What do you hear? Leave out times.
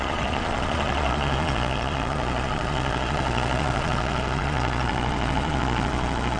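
John Deere 950 compact tractor's three-cylinder diesel engine running steadily as the tractor is driven.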